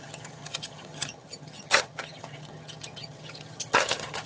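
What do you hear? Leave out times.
Scattered small clicks and taps from hands handling a Onewheel GT's plastic fender and grip-taped footpads.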